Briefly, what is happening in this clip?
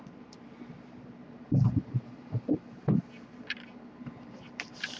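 Large paper insert being folded and handled.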